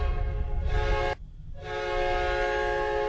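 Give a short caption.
Ice hockey goal horn sounding two long blasts of several notes at once.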